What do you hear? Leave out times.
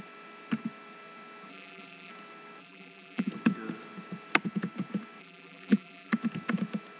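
Typing on a computer keyboard.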